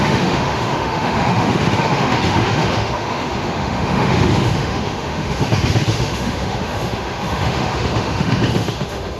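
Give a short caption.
An express train passes at speed on the next track.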